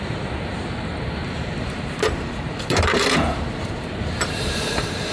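Makgeolli poured from a bottle into wooden cups, with light knocks of bottle and cups on a metal tray and a short louder rush about halfway through, over a steady low rumble.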